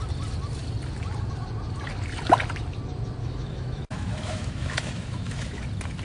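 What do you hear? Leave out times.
Person wading through shallow pond water: sloshing and trickling of water around the legs.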